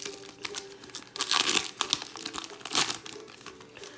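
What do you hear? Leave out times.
Foil wrapper of a Japanese Pokémon card booster pack crinkling in irregular crackly bursts as it is handled and torn open by hand.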